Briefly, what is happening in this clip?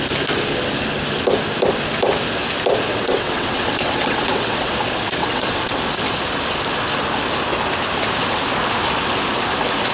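Pileated woodpecker chiselling into a tree trunk with its bill: irregular, sharp knocks.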